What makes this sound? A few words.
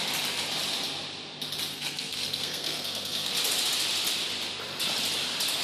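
airsoft gun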